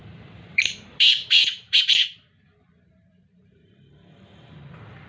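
Male black francolin (teetar) calling: four loud notes in quick succession about half a second in, over a steady low background noise.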